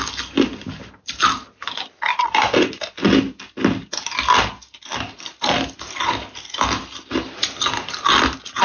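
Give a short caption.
A person chewing ice cubes close to the microphone: a dense run of sharp crunches and crackles.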